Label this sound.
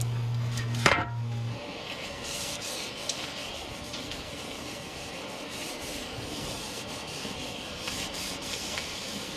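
cloth wiping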